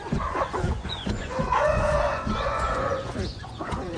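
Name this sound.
chicken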